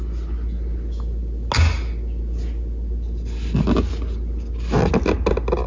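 Brass latch on a wooden case flipping open with one sharp metallic click about one and a half seconds in. The lid is then lifted, with soft scraping and a short run of small clicks and knocks near the end.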